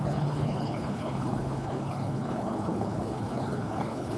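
A steady low hum over a soft background hiss, with a few faint, short, high chirps from birds.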